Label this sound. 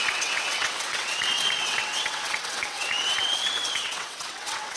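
applause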